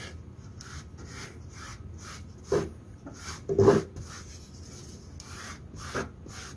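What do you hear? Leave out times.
Wide flat brush laden with water-based varnish stroking across a pine board, a faint brushing rub.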